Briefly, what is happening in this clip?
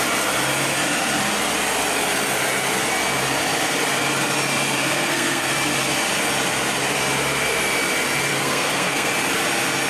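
Dyson DC40 ball upright vacuum cleaner running on its low suction setting as it is pushed over carpet. It gives a steady motor noise with a low hum that rises and falls as the head moves.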